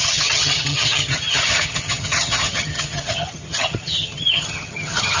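Rustling and crackling of dry leaf litter and undergrowth, in many irregular short clicks, as a goat on a rope scuffles against being led. A few short high chirps stand out over it.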